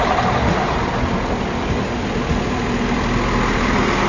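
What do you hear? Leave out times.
Irish Rail 22000 class diesel multiple unit running past close by, its wheels rumbling on the rails and its underfloor diesel engines running.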